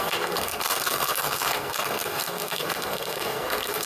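Plastic wrapper of a roasted-seaweed snack pack crinkling and crackling as it is handled and opened, in irregular bunches of rustles and clicks.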